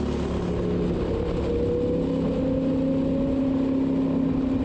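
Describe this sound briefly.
Go kart's Tillotson 212cc single-cylinder engine driving through a CVT torque converter at wide-open throttle on a top-speed run.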